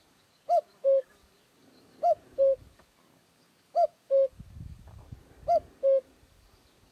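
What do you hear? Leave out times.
Male common cuckoo (Cuculus canorus) singing its two-note "cu-coo".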